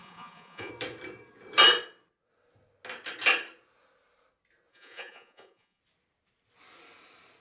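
Iron weight plates clinking against each other and the barbell sleeve as plates are handled on a loaded barbell, a few sharp metal clanks with the loudest about one and a half and three and a half seconds in. Soft rubbing sounds follow near the end.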